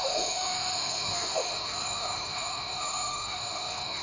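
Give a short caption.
Steady machine-shop hum with several steady high-pitched whines, like motors and fans running.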